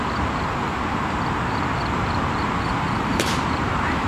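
A pitched baseball popping once into the catcher's leather mitt, a single sharp crack about three and a half seconds in, over steady outdoor background noise.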